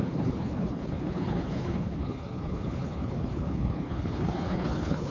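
MBTA Blue Line electric train running along the track beneath and away, a steady rumble of wheels on rail that eases off slowly.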